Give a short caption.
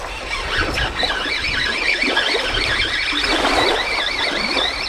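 Spinning reel being cranked to retrieve a lure.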